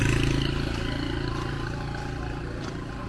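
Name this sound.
motorcycle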